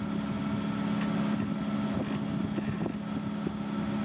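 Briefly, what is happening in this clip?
A boat's engine running steadily at constant speed, a low, even hum.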